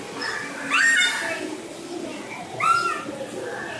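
Two short high calls from an animal in the background: one about a second in, and one near three seconds that rises and falls.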